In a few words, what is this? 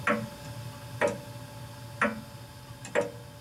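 ticking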